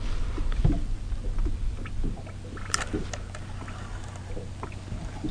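Steady low rumble on a small fishing boat, with scattered light knocks and clicks from fishing gear being handled on deck; one sharper click about three seconds in.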